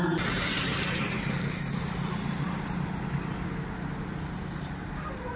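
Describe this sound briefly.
Loaded heavy flatbed truck's engine running as it drives away.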